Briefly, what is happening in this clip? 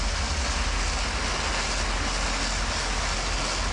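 Boat engine running steadily under way, a constant low rumble mixed with churning wake water and wind across the microphone.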